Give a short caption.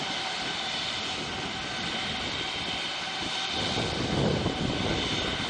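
Airbus A340's four CFM56 turbofan engines whining steadily at taxi power, a high whine with several steady tones over a broad rush that slowly grows louder as the airliner comes closer.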